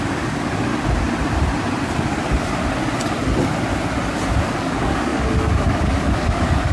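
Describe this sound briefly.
Moving air buffeting the microphone.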